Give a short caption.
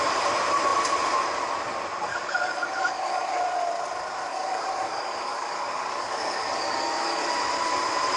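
Go-kart engine running flat out on a lap, its note rising and falling as the driver accelerates out of corners and lifts into them, over a steady rushing noise.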